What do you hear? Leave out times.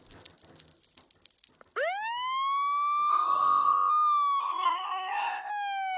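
An engine revs up.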